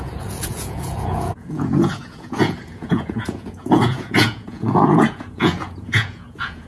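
Dogs play-fighting: after a steady background hiss, a run of play growls and snarls starts about a second in, coming in short bursts and loudest in the middle, then dies away near the end.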